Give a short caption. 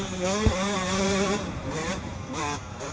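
Yamaha motocross bike engine revving hard as it accelerates, its pitch climbing and dropping several times as it pulls through the gears.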